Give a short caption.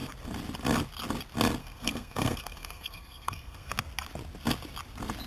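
A hand-pulled survival saw made from a chainsaw chain, drawn back and forth by its paracord handles through a thin tree trunk.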